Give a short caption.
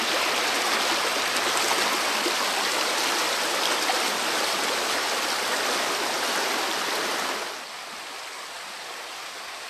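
Water running steadily in a stream.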